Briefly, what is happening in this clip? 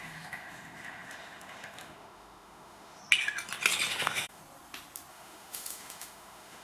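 Clear liquor poured from a glass bottle into a small porcelain cup.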